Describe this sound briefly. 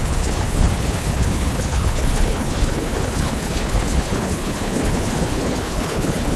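Steady rain with low rolling thunder.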